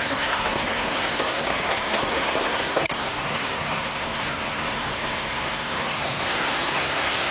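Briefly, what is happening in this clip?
Water cascading over mossy rock in small waterfalls.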